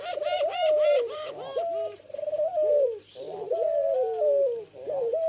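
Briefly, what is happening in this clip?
White (albino) turtle dove cooing over and over in a long run of rolling, rising-and-falling coo phrases.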